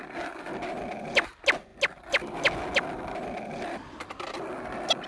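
Skateboard clacks: a run of sharp, ringing clacks, evenly spaced about three a second, over a steady hum, with two more near the end.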